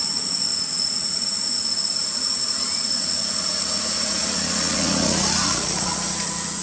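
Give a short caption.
Steady high-pitched insect drone over a forest background.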